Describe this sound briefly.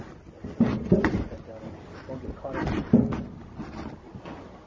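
Handling noise from a handheld camera pressed against clothing: jacket fabric rustling and brushing over the microphone.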